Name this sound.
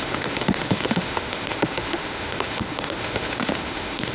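ticking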